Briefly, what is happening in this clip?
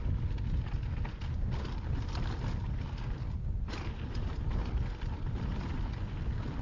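Wind buffeting the microphone of a helmet-mounted camera on a fast mountain-bike descent, a heavy low rumble, with the tyres crunching over loose gravel and the bike rattling in a run of quick clicks and knocks.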